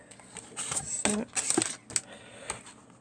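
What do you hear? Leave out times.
Sheets of craft card and paper being handled and turned over by hand: short rustles and sliding sweeps of card.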